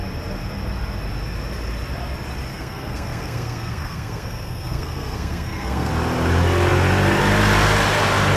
Cra., Medellín, Belén, Medellín, Antioquia, Colombia - Iglesia de Los Alpes
Toma de sonido / Paisaje sonoro de la parte lateral de la iglesia de Los Alpes a media noche, grabada con la grabadora Zoom H6 y el micrófono XY a 120° de apertura. Se puede apreciar al inicio de la grabación el intento de una persona de encender su motocicleta, el paso del metroplus y el pasar de las motocicletas por el lugar.
Grabado por: Andrés Mauricio Escobar
Sonido tónico: Naturaleza, grillos
Señal sonora: Motocicleta encendiendo y pasando.